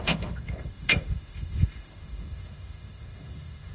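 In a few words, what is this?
insect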